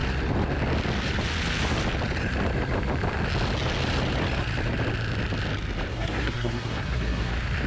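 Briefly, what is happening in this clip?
Motorcycle riding at speed: wind buffeting on the microphone over the bike's steady engine drone and road noise.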